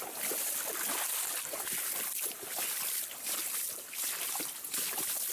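Tall reed stems rustling and scraping along the sides of a small boat as it pushes through a narrow, overgrown reed channel. The noise comes in irregular surges, about one or two a second.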